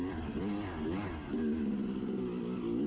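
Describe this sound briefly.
Dirt bike engine revving up and down as it is ridden along a trail. Its pitch rises and falls with the throttle.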